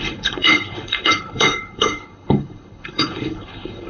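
Metal cutlery clinking against a small glass jar and a ceramic plate as dressing is spooned onto a salad: about six sharp, ringing clinks in the first three seconds, then quieter.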